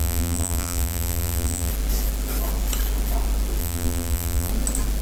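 Computer mouse buttons clicking a few times, short sharp clicks spaced a second or more apart, over a steady low hum.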